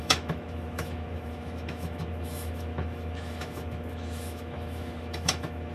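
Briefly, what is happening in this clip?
Bread dough being kneaded by hand on a countertop.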